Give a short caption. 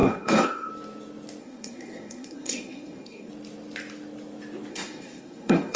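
Eggs being cracked into a glass mixing bowl.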